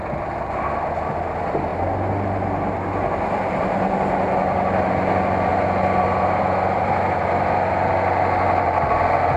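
GAZ-66 truck's engine running under load as the truck drives through a mud pit, a steady low drone that grows louder as the truck comes up close.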